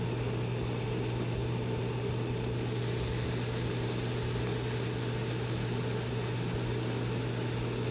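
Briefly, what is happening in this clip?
Steady low hum with an even hiss over it, from a running kitchen appliance next to the cooking pot of ramen.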